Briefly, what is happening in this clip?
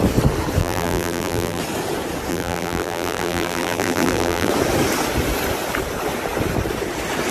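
Wind buffeting the microphone, over the steady wash of sea waves.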